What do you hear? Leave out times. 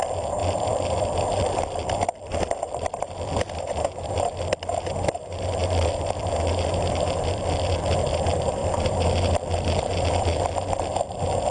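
Wind rushing over a handlebar-mounted camera's microphone as a bicycle coasts downhill, with the tyres rumbling on a dirt and gravel road.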